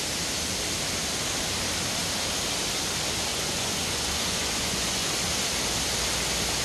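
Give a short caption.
Steady rushing of water over the shallow, wide cascades of a waterfall in spate: an even roar with no breaks.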